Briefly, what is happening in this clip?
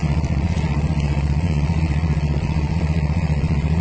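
An engine running steadily at an even speed, a constant low drone that does not rise or fall, while the sugar cane mill turns.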